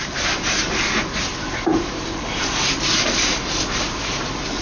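A bushcraft knife blade cutting through raw pig's trotter on a wooden cutting board: repeated scraping, rubbing strokes, with one sharp knock about two seconds in.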